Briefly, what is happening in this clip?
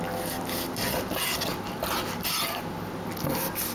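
Cleaver on a wooden cutting board.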